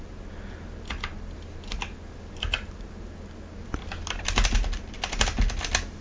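Computer keyboard keystrokes: a few single taps, then two quick runs of typing about four and five seconds in.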